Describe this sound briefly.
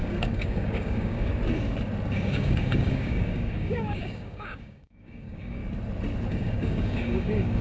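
Twin 200 hp outboard motors running on a moving fishing boat, a steady low drone mixed with wind and water noise.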